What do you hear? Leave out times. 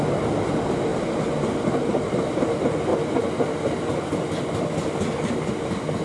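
Loaded freight box wagons rolling past at speed, a steady rumble of wheels on rail with clickety-clack over the rail joints.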